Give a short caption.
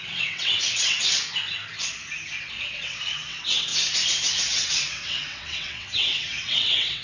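Budgerigars chirping and chattering: a near-continuous run of quick, high chirps and squawks.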